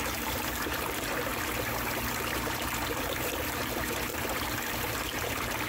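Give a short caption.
Water running steadily down an Angus Mackirk Mini Long Tom sluice, an even trickling wash with a faint steady hum underneath.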